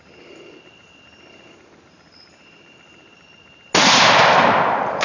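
A single rifle shot at a feral hog about three and a half seconds in, very loud, its report rolling away over more than a second. A few sharp clicks follow near the end, and faint steady high-pitched insect tones sound before the shot.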